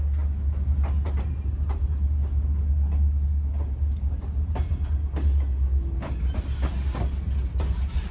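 Freight train's open-top cars rolling past close by: a steady low rumble from the wheels on the rails, with scattered clanks and clicks, and more hiss in the last couple of seconds.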